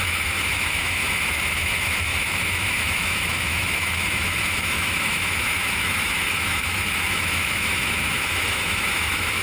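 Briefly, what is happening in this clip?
Steady, unbroken rush of wind blasting over a camera's microphone during wingsuit freefall.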